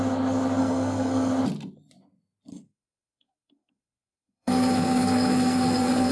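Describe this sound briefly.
Metal lathe running with a steady hum while a boring bar cuts the bore of a round metal part.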